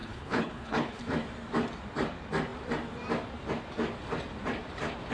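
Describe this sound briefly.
Narrow-gauge 2-6-2 steam locomotive working hard.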